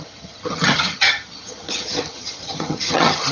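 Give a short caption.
Hands opening a cardboard shoebox and handling a pair of knit sneakers: scattered taps, scrapes and soft thuds of cardboard and shoe.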